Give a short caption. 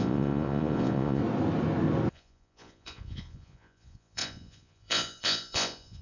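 A steady rush of air and fire from a bellows-blown charcoal forge cuts off suddenly.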